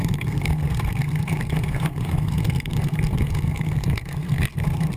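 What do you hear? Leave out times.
Steady rumble and rattle of a mountain bike rolling fast over rocky, gravelly trail, picked up by a camera mounted on the bike.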